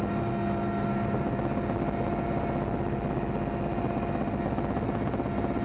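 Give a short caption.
Helicopter engine and rotor noise heard from on board: a steady drone with a constant low hum that holds the same pitch and level throughout.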